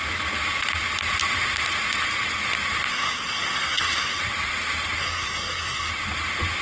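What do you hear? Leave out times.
Steady rush of strong wind and sea around a sailing yacht in heavy weather, with scattered sharp ticks of spray striking the camera.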